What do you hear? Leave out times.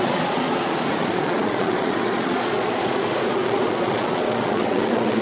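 Several dirt-track stock cars racing on a dirt oval, their engines at full throttle in a loud, steady din.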